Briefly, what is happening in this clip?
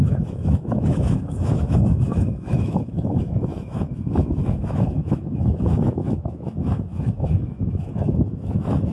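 Wind rumbling and buffeting on the microphone over moving river water at the shoreline, in uneven gusts.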